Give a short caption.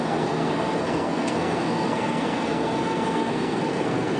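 Modern farm tractors' diesel engines running at low speed as they drive slowly round a show ring, a steady drone whose pitch shifts now and then as the engines change speed.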